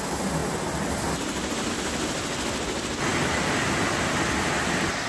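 Automatic car wash running: a steady rushing noise of the wash at work on the car, which gets louder about three seconds in.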